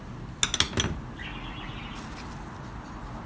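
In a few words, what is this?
craft tools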